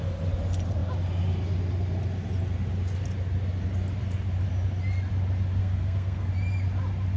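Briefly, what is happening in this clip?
Steady low mechanical hum, with a few faint short bird chirps above it.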